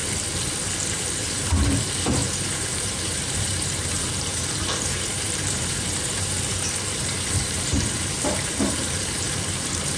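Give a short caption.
Sea bass fillets frying in hot oil in a non-stick pan, a steady sizzle broken by a few sharp pops and clicks.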